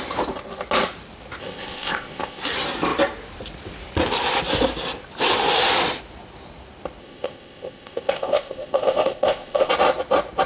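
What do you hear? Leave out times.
A hobby knife blade cuts through paper-faced foam board, scratching and rasping.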